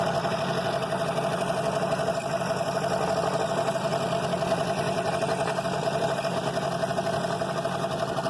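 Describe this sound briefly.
Scroll saw running with its blade cutting through a wooden bowl blank, a steady reciprocating hum with a constant tone.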